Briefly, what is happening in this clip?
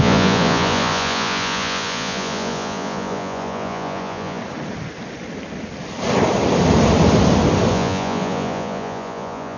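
Surf breaking on a shingle beach.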